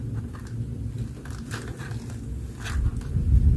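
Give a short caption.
A cat licking, chewing and pawing at a cardboard advent calendar with plastic treat windows for the treats inside.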